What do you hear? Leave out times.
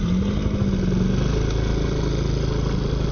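Honda Super Cub newspaper-delivery model's small single-cylinder engine running while the bike is ridden along a town road. Its note rises slightly and holds.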